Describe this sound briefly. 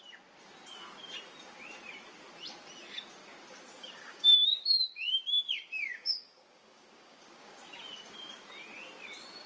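Oriental magpie-robin (kacer) singing.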